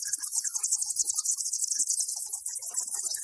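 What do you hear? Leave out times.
Loud, steady insect chirring: a dense, rapidly pulsing high-pitched buzz like a chorus of crickets or cicadas.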